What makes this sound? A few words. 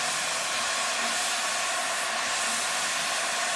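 steam locomotive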